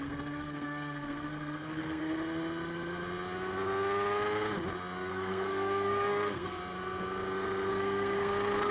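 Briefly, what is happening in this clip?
Onboard sound of a Honda Steelie 600 racing motorcycle engine at full race pace, with wind rush.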